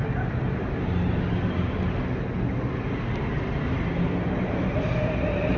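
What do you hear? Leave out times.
Steady low rumble of distant city traffic heard through an open high-rise window.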